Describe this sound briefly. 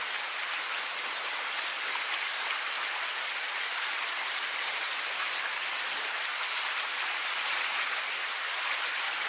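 Steady rushing hiss of water, even and unbroken with no distinct wave crashes.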